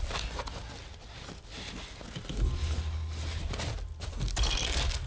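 Hands handling a cloth play mat: fabric flaps lifted and pressed back down, with soft rustling and light taps and a louder brief rustle about five seconds in.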